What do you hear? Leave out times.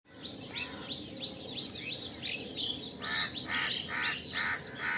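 Rapid high chirping calls, coming in repeated quick series, over a steady low background hum.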